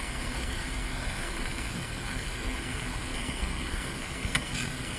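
Tow boat's engine running slowly, a low steady rumble, with a faint click about four and a half seconds in.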